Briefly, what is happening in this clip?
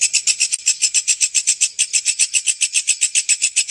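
Walang kecek (a bush cricket or katydid) stridulating.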